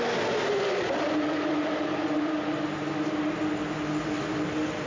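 Aston Martin Vantage V8 race car engine coming down the pit lane: its note drops about a second in as it slows, then holds a steady pitch as the car rolls in at constant speed toward its pit box.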